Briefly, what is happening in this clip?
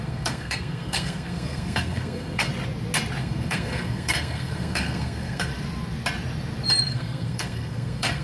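Two metal spatulas clacking against a large flat iron griddle in the rhythmic 'taka tak' chopping and mixing of brain masala.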